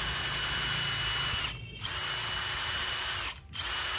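Milwaukee M18 FUEL 2861-20 cordless brushless impact wrench spinning with the trigger pulled, a steady high motor whine with no hammering. It stops briefly about one and a half seconds in and again about three and a half seconds in, spinning back up each time.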